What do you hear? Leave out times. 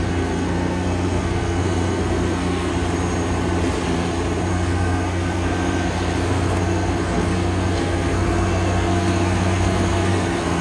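Caterpillar D9T crawler dozer's C18 diesel engine running steadily under work.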